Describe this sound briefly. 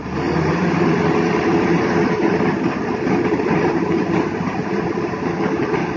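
Hino 500 concrete mixer truck's diesel engine revved up and held high while the truck stands still, as when driving the drum to unload concrete.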